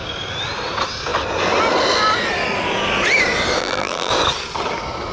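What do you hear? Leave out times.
Radio-controlled truck's electric motor whining, rising and falling in pitch again and again as it speeds up and slows down, with tyre noise on pavement.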